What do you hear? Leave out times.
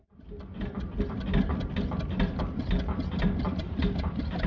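Steam engines running with a steady, rhythmic exhaust chuff: a 10 hp Marshall and Sons portable steam engine and a small vertical steam engine.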